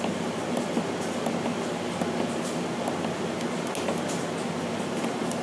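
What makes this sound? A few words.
printer buttons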